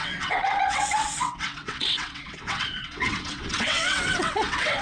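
Small dogs whining and yipping in short, wavering high cries while they scramble on a running electric treadmill. The treadmill hums steadily underneath, with the clicking and scrabbling of paws on the belt.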